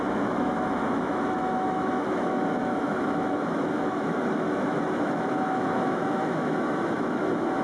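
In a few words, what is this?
locomotive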